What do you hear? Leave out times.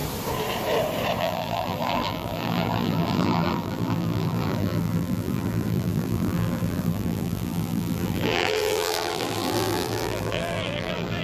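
Fighter jet flying past overhead at an air show, a loud steady jet rumble, with wind on the microphone and voices of people nearby mixed in.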